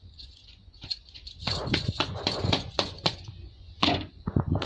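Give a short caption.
Kitchen handling sounds: light knocks, taps and rustles as a rolled roti is lifted off the wooden rolling board and laid on the iron tava.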